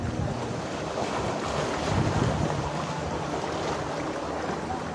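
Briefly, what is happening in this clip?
Sea washing against a rocky shore, a steady surf hiss, with wind buffeting the microphone.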